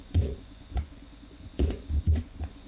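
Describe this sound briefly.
Computer keyboard typing: irregular keystrokes in short runs with brief pauses, as a name is typed letter by letter.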